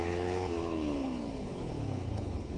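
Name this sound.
motorcycle engine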